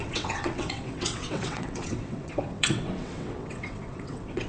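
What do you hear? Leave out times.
Close-up eating sounds: wet chewing and lip smacks as lobster meat and noodles are eaten by hand, with scattered sharp clicks and taps.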